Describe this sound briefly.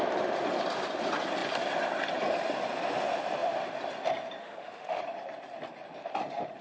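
Demolition of a tall concrete tower.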